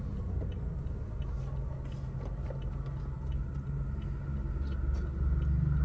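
Car engine and road noise heard from inside the moving car: a steady low rumble that grows louder near the end.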